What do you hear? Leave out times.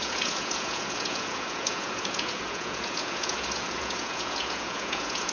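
Shower running in a tiled shower stall: a steady hiss of spray with many sharp spatters and drips as the water hits the tiles and a body.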